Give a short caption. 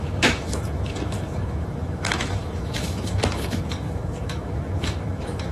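Steady low room hum.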